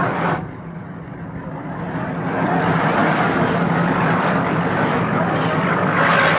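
A steady engine running, with a dip in level about half a second in before it comes back louder.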